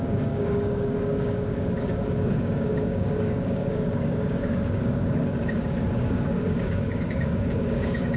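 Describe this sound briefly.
Rubber-tyred Crystal Mover LRT train running along its concrete guideway, heard from inside the car: a steady low rumble of tyres and running gear with faint steady whining tones from the drive.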